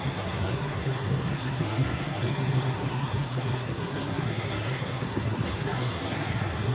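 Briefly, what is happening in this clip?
Electric hair clippers running with a steady buzz as they cut a boy's short hair.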